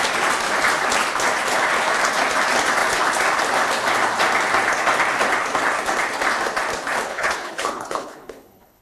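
Audience of seated guests applauding, dying away about eight and a half seconds in.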